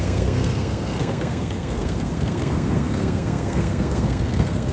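Steady rumble of road traffic as cars pass close by, with wind buffeting the microphone.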